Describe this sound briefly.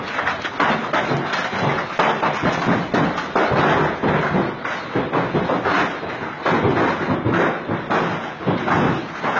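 Heavy hail falling, a dense, continuous clatter of hailstones striking.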